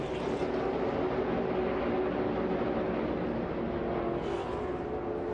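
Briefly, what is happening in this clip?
Stock car V8 engines of the race field running at speed, a steady drone with several engine tones layered over one another.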